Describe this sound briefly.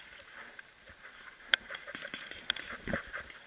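Paintball gunfire: about a dozen sharp single cracks at irregular intervals.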